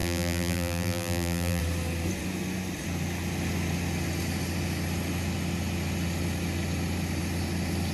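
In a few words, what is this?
excavator engine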